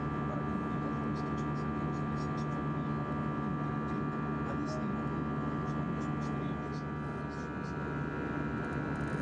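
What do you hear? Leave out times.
Jet airliner cabin noise in the climb after take-off: a steady engine drone and rush of air, with several steady whining tones over it.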